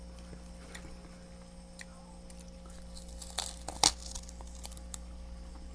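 Freezer frost crackling and crunching in scattered sharp clicks, the loudest a little after three and a half and about four seconds in, over a steady low hum.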